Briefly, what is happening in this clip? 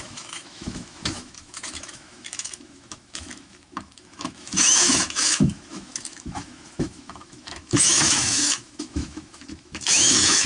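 Cordless drill run in three short bursts against wooden ceiling boards, with scattered knocks and clatter of handling before and between the bursts.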